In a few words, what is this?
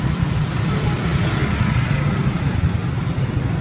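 street traffic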